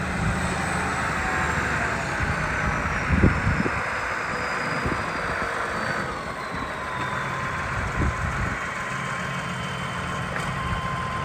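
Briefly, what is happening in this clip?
Massey Ferguson 6170 tractor's diesel engine running as the tractor drives off, with a steady whine over the engine note.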